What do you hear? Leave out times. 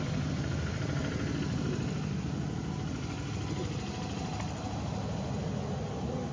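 A steady low engine rumble with a noisy hiss over it, like a motor vehicle running nearby.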